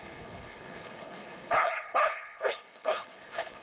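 Norwegian elkhound barking: two loud barks about two seconds in, followed by several quieter, shorter ones, over a steady hiss.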